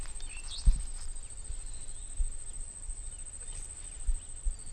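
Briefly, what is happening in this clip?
Rural outdoor ambience: scattered short bird chirps over a steady high-pitched whine.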